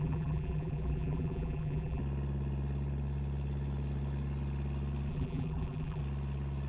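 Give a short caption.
Fishing boat's inboard engine running steadily at one speed while the boat is under way, heard from on deck.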